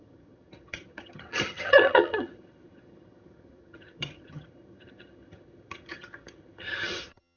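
Plastic trigger spray bottle spritzing water: one short squirt about one and a half seconds in, followed at once by a loud, short falling cry, and a second half-second squirt near the end. A few sharp clicks fall between.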